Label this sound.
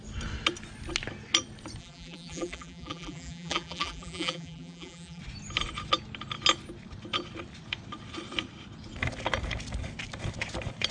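ratchet wrench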